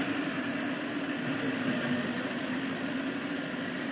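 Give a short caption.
Diesel engine of a JCB backhoe loader running steadily at a constant speed, with a few faint knocks.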